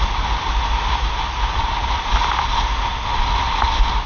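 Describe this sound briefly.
Wind buffeting the action camera on a windsurf rig, a steady low rumble, over the rush and splash of the board planing through choppy sea.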